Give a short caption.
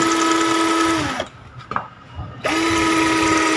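Black & Decker GC1800 18 V cordless drill/driver running steadily with its bit pressed into hard concrete.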